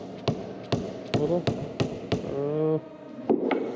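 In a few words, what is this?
hammer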